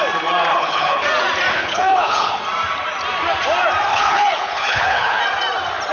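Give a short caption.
Live college basketball play on a hardwood court: sneakers squeaking many times as players cut and jump under the basket, with the ball bouncing and thumping and players calling out.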